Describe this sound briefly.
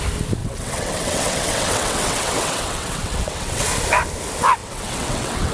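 Small lake waves washing up on a pebbly shore, with a small dog barking sharply again and again at the breaking waves.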